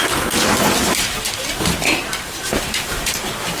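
Soft handling noise with a few light, separate knocks as fabric is pushed into the drum of a front-loading washing machine.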